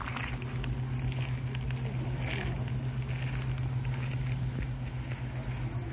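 Cicadas droning in the garden trees: one steady, high-pitched buzz with no break.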